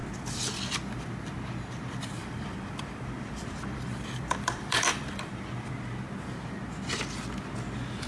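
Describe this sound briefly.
Loose sheet of paper rustling and being handled over a sketchbook page.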